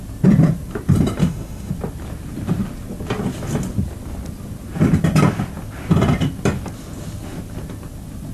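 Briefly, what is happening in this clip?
Irregular knocks and clunks of canvas dog cot frame parts being handled and fitted together during assembly.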